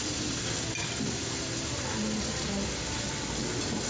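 Meat juices and sauce sizzling on a hot sizzling plate, a steady hiss, with one sharp clink of a metal spoon against the plate about a second in.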